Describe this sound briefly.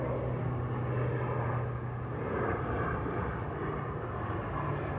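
Airplane flying overhead.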